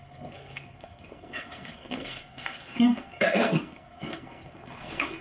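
People chewing mouthfuls of banana, with scattered short mouth and throat noises; the loudest is a pair of brief throaty sounds about three seconds in, with another shortly after five seconds.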